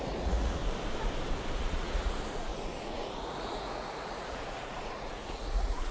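Ocean surf washing onto a sandy beach, a steady rushing noise, with wind buffeting the microphone in low gusts about half a second in and again near the end.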